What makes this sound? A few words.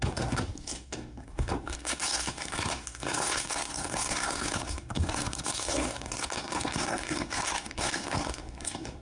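trading cards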